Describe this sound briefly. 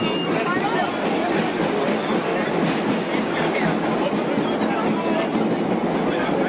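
Vintage R1/R9 subway train running at speed through a tunnel, heard from inside the front car: a loud, steady rumble and rattle of wheels and car body, with short high squeaks now and then.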